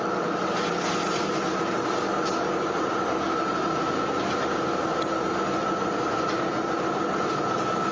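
Steady mechanical noise: a constant rushing hum with a fixed high whine running through it, cutting off suddenly at the end.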